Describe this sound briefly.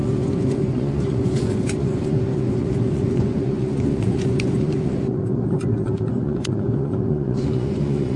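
Steady drone of an airliner cabin in flight: a low rush of engine and air noise with a constant hum, and a few faint clicks.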